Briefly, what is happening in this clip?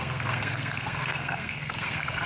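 Hands working shampoo lather into a small dog's soaked fur: soft wet squishing with water trickling and dribbling.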